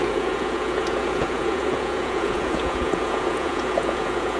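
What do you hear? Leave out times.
Chicken in chili sauce and broth simmering in a stainless steel pot, a steady bubbling hiss.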